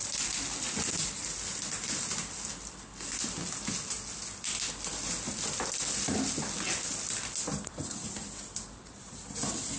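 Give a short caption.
Black plastic bags of caps rustling and crinkling as they are lifted and pressed down into a cardboard carton, with irregular thuds and scrapes of cardboard.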